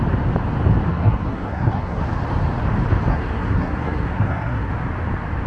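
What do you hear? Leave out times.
Steady road and running noise of a moving car, with a low wind rumble on the microphone.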